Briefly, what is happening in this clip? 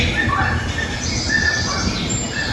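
Wild birds chirping and calling in a nature recording played through a television's speakers.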